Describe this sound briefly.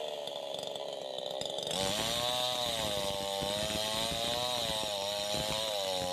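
Two-stroke chainsaw ripping a log lengthwise into planks.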